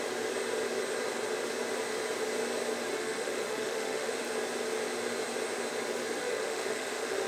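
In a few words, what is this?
power tool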